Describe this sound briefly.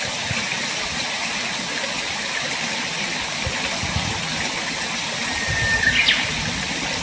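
Fast water rushing steadily down a concrete outflow channel from a reservoir.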